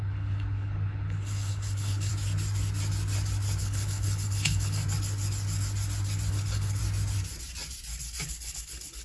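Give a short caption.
Swiss Army knife blade being stroked back and forth on the 1000-grit side of a combination whetstone, a continuous scraping rub.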